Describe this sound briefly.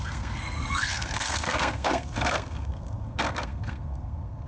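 Brushless electric motor of an RC Slash 2WD monster truck whining in repeated bursts, its pitch rising as the truck accelerates between jumps.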